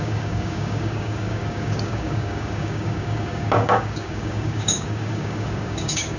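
A wooden spoon stirring sauce in a frying pan, with a few light clinks, and two sharp knocks about three and a half seconds in as a glass jar is set down on the counter. A steady low hum runs underneath.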